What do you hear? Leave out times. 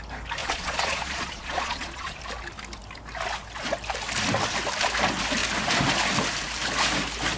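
A dog pawing and stamping in the water of a plastic kiddie pool, splashing and sloshing continuously.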